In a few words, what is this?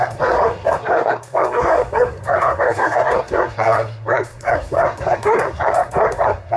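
dog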